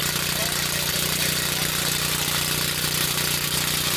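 Oshima XD1 mini tiller's small engine running steadily under load as its tines work dry, grassy soil.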